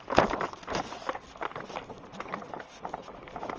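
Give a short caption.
Mountain bike clattering and rattling as it is ridden fast over paving.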